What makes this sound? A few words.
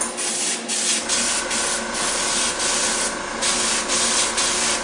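airbrush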